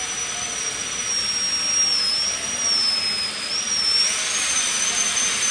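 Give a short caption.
High-speed air-turbine dental handpiece whining as its bur cuts down a plastic practice tooth.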